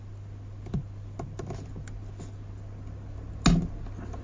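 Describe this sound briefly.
Small clicks and taps of a hand crimping tool being worked on a wire terminal.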